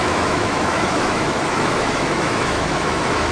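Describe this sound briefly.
Solis Yanmar 6024 tractor's four-cylinder diesel engine running steadily.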